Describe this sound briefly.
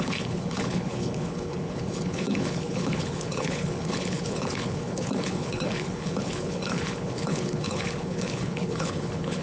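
A gloved hand tossing short noodles in a glass bowl to coat them with dark soy sauce and oil: a soft, continuous mixing noise with irregular sharp clicks against the glass. A steady low hum runs underneath.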